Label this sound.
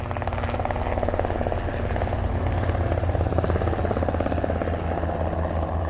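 helicopter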